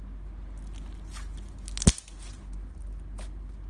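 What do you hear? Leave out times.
Clear slime with foam beads being stretched, squeezed and folded by hand, with a handful of sharp pops scattered through.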